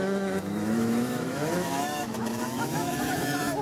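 Small youth motocross bike engines revving as the riders pass close by. The pitch climbs slowly over the first couple of seconds, then wavers up and down with the throttle.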